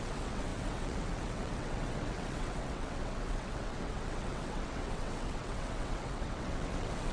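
Steady rush of ocean surf and wind: an even, unbroken noise with no distinct single wave breaking.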